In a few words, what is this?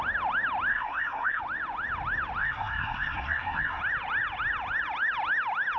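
siren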